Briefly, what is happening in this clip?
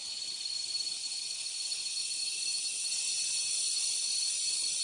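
Chorus of forest insects.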